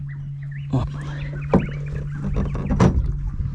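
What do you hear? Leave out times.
Outboard motor idling with a steady low hum, under a series of sharp knocks and clunks of gear being handled on an aluminium boat's deck.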